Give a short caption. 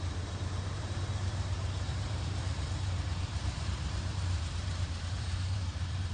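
CSX freight train passing close by: the diesel-electric locomotives' engines and the cars' wheels on the rails give a steady, loud low rumble.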